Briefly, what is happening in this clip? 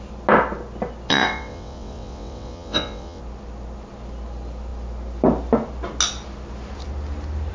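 Glass and ceramic bowls clinking and knocking as they are handled and set down on a wooden board: a series of sharp, separate clinks.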